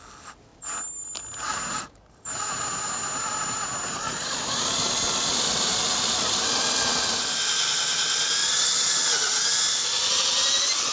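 Ridgid power drill with a small hole saw cutting into a wooden door jamb. It starts and stops in a few short bursts, then runs steadily for about nine seconds as the saw bores through, and stops abruptly near the end.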